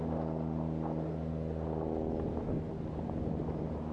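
A steady low hum with evenly spaced overtones, running unchanged throughout.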